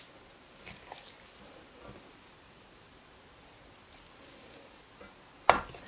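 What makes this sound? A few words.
spoon and pot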